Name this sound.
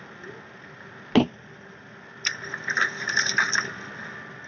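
TV soundtrack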